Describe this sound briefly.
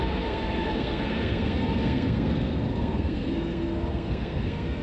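Jet airliner engines running close by: a steady roar with a high whine of several held tones.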